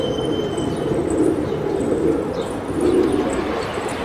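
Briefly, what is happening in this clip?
Domestic pigeons cooing.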